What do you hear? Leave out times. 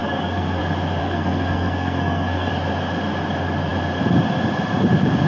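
Hull Trains Class 180 'Adelante' diesel multiple unit approaching and drawing into the platform.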